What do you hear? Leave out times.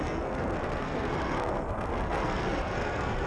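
Strong wind rushing and buffeting over an action camera's microphone during a tandem paragliding flight, loud and continuous.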